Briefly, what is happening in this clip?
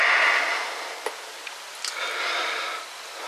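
A person sniffing and breathing through the nose close to the microphone.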